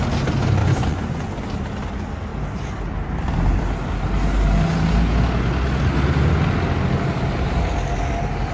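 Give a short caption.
Street traffic: vehicle engines and tyres rumbling continuously.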